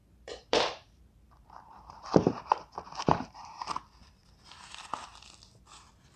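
Crinkly white packing stuffing being pulled out of the toe of a high-heel pump and crumpled in the hand: two short rustles about half a second in, then a run of crackling crinkles.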